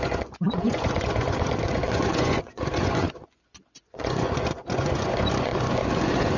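Elna Excellence 720 Pro sewing machine stitching through fabric in several runs, with short stops between them; the longest stop comes about two and a half seconds in.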